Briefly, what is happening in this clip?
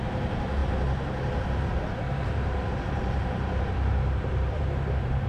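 A fishing charter boat's engine running steadily under way: a loud, even, low drone with a faint steady hum above it.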